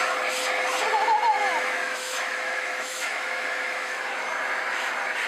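Vacuum cleaner running steadily, a constant rushing hum with a steady whine in it. A toddler's brief high voice comes in about a second in.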